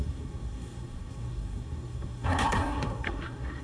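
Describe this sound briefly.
Small handling sounds on a workbench as tools are put down and picked up.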